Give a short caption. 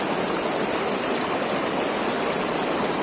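Mountain stream rushing over shallow rock ledges in small white-water cascades: a steady, even rush of water.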